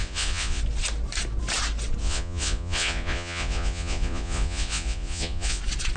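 A tarot deck being shuffled by hand: a quick, irregular run of cards sliding and rubbing against each other.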